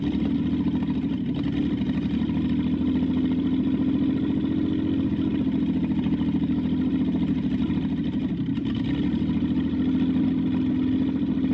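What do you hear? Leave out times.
A Jaguar 4.2-litre XK straight-six on a test stand is being cranked by its starter motor.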